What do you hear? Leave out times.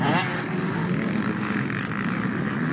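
Several motocross dirt bikes riding the track, their engines revving up and falling back again and again as they accelerate, shift and pass.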